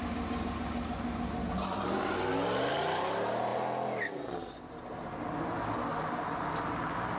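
Camaro V8 engine accelerating: its note runs steadily, then climbs in pitch for about two and a half seconds. It falls away sharply about four seconds in and then runs on steadily.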